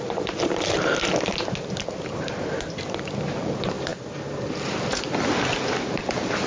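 Clear plastic piping bag crinkling and rustling in the hands as it is squeezed to pipe a creamy mixture, with scattered soft clicks.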